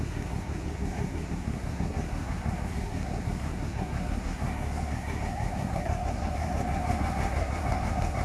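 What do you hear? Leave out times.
A 1994 Dodge Ram 2500's 12-valve Cummins inline-six diesel, with compound turbos and a 4-inch exhaust, idling steadily with an even, low pulse.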